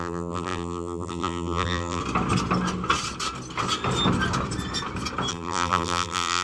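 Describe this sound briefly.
Tracked hydraulic excavator running steadily while its steel bucket scrapes through rocks and soil in a trench, with stones clattering and knocking against the bucket many times.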